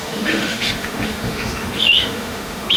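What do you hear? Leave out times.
Red-whiskered bulbuls singing.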